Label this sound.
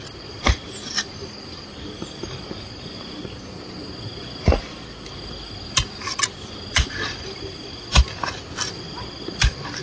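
tool strikes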